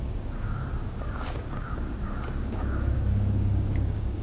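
A crow cawing: a quick run of about four calls in a row, over a low steady rumble.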